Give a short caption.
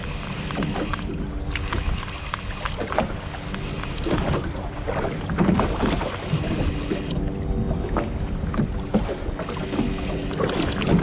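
Water slapping and splashing against a small boat's hull, with wind on the microphone and scattered knocks. Under it runs a steady multi-tone hum from an electric trolling motor holding the boat over the fish.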